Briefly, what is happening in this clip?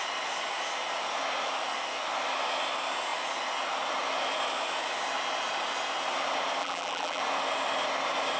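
Heat gun blowing hot air in a steady rush, with a faint steady hum from its fan underneath, heating an iPhone screen to soften its adhesive.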